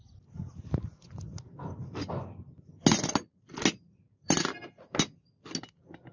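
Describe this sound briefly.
Pieces of rusty scrap steel clanking and clinking as they are handled and shifted in a scrap pile.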